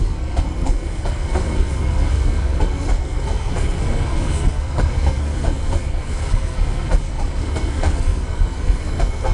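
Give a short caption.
CRRC Ziyang CDD6A1 diesel-electric locomotive approaching and passing with its engine running.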